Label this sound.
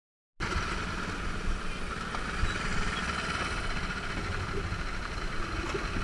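kart engine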